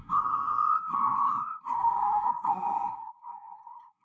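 A short whistled outro sting: four held notes, each a little lower than the one before, trailing off in fading echoes near the end.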